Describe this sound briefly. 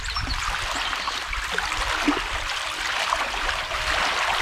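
Gentle lake water trickling and lapping, a continuous soft crackly wash with a low rumble underneath.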